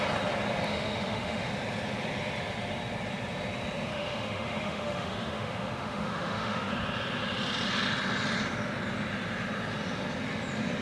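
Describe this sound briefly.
Claas Jaguar 970 self-propelled forage harvester running steadily under load while chopping triticale for whole-crop silage, its engine drone mixed with the tractor hauling the trailer alongside.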